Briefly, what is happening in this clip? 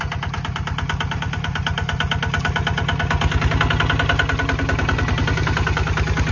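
Kubota ZT155 walking tractor's single-cylinder diesel engine running steadily under load while pulling a plow through dry soil.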